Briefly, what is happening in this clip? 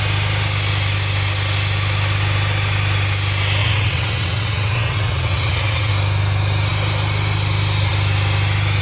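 A 2004 Mini Cooper S (R53) engine running with a loud, steady noise from under the intercooler: a low hum with a hiss on top that shifts in strength. The owner guesses it comes from a line that has come off the fuel pressure regulator.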